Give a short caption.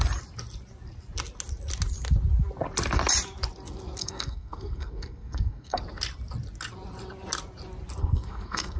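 A person chewing a mouthful of boiled half-developed egg close to the microphone.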